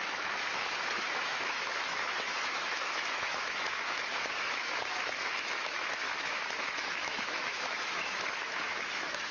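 Audience applauding, a dense, steady clapping that dies away at the very end.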